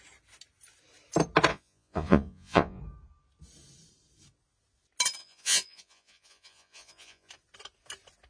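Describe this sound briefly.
Copper pipe and brass fittings being prepared for soldering.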